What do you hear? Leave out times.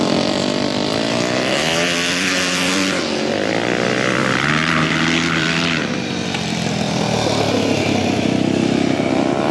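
Dirt-track racing motorcycle engines revving up and down in pitch as the bikes accelerate down the straights and back off into the turns of a flat-track oval.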